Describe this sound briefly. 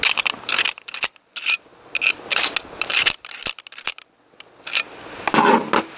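Hand-loading a .45-calibre black-powder derringer: scattered sharp metallic clicks and taps with scraping and rustling as a ball is pressed into the muzzle and the pistol is handled.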